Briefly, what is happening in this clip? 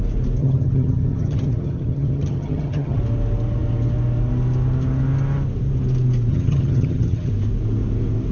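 A 2007 Subaru Impreza's flat-four engine running hard in an ice race, its revs rising and falling as the car accelerates and lifts.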